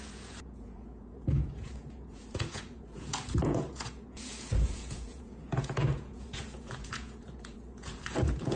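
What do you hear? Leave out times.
Thin plastic produce bags rustling and crinkling as groceries are lifted out and laid on a table, with irregular thunks of items being set down.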